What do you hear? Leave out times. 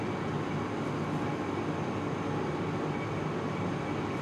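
Dishes and food knocking on a stainless steel kitchen counter during plating.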